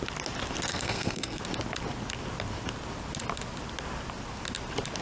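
Drinking chocolate milk from a small plastic jug: faint, irregular little clicks of swallowing and mouth sounds.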